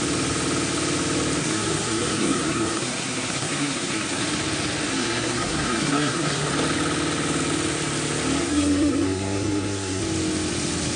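Small river boat's outboard motor running steadily under way, with a brief rise and fall in pitch about nine seconds in.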